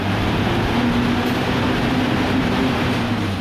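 Assault bike's fan flywheel whooshing steadily as the bike is pedalled and pushed hard in a sprint, with a low drone underneath; it starts to wind down near the end.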